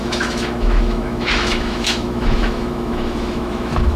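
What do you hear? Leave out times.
Scattered light clicks and knocks of a spice container and measuring spoon being handled, over a steady low hum.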